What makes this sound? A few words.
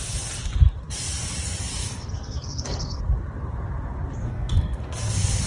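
spray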